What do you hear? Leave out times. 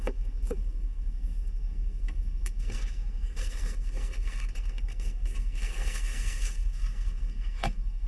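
Light clicks and knocks of things being handled.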